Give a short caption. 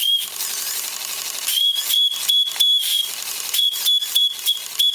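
Model steam plant running steadily: the small twin-cylinder steam engine and its boiler water pump, with steady tones and a repeating high chirp.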